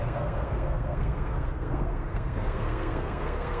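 Auto rickshaw's single-cylinder engine idling: a steady, loud low rumble with a fast, even pulse.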